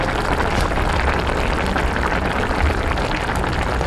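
Tomato broth with milkfish and vegetables boiling in a pan: a steady, dense crackle of popping bubbles, the dish in its last few minutes of cooking.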